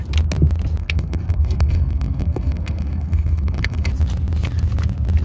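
Small scattered clicks and knocks of hands threading a brass winterizing bypass valve onto an RV water pump's plastic plumbing fittings, over a steady low rumble.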